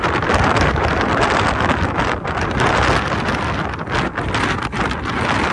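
Strong gusting wind buffeting the phone's microphone, a dense rushing noise that swells and dips from gust to gust.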